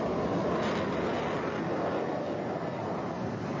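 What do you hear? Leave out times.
F-16 fighter jet flying a display overhead, its engine roar loud throughout.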